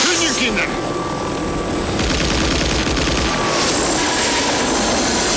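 Film action soundtrack: a helicopter's engine and rotors running loud and steady, with sparks and debris flying, and a short shouted line about half a second in.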